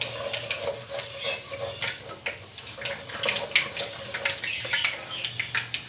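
Whole fenugreek seeds sizzling and crackling in hot mustard oil in a nonstick wok as they fry toward light brown, with a plastic spatula stirring through the oil. A faint steady hum sits underneath.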